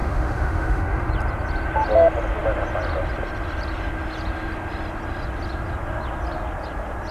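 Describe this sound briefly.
A Boeing 787-8's Rolls-Royce Trent 1000 turbofans at takeoff power, a steady low jet rumble. The rumble fades gradually as the airliner moves away down the runway and climbs out.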